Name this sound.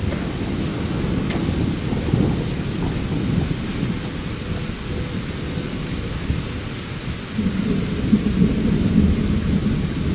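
thunder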